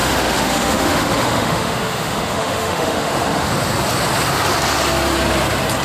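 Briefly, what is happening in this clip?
Road traffic passing close by: cars and a box truck drive past one after another, about five separate swelling rushes of engine and tyre noise over a steady traffic hum.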